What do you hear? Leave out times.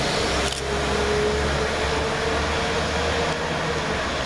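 West Midlands Railway Class 172 diesel multiple unit pulling away and receding, its engines and running gear making a steady rumble. A thin whine sinks slightly in pitch.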